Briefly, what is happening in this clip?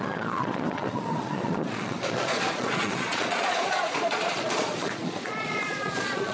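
Mine-train roller coaster running along its track: a steady rattle and rush of wind on the microphone.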